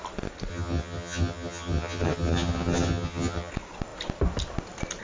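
Eating sounds at a table: fingers working food on steel plates, with chewing and small clicks. About two seconds in there is a louder knock, followed by a quick run of clicks.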